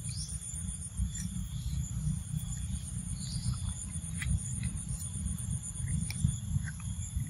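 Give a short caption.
Steady chorus of forest insects: several continuous high-pitched trills and buzzes held at a constant pitch, over a low rumble, with scattered faint clicks and a few short chirps.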